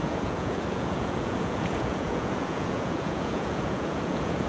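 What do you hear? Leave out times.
Mountain river rushing steadily over a pebble bed, an even, unbroken noise of flowing water.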